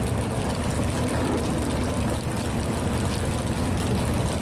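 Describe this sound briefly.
Loud V8 drag-racing cars running at the starting line and launching down the strip.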